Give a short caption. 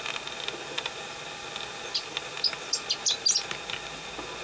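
Chestnut-eared bunting singing.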